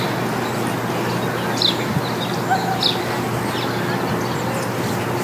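A few short, high bird chirps over faint, steady outdoor background noise.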